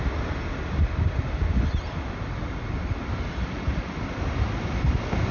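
Wind buffeting the microphone over a low, uneven outdoor rumble, with a few louder gusts about a second and two seconds in.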